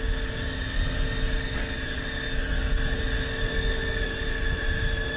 Saint-Nazaire, France - Pont tournant
Pont tournant, entrée du bassin, dans le port de Saint-Nazaire.